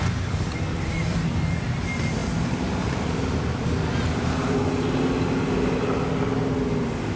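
Street traffic with car engines running as a steady low rumble and wind buffeting the microphone; an engine's tone comes up briefly past the middle.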